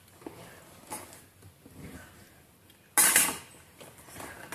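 Metal kitchen utensils clinking faintly as they are handled, with a short louder clatter about three seconds in.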